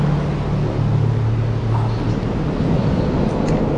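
A low, steady motor hum that fades out about two seconds in, over a constant rushing noise, with a few faint clicks near the end.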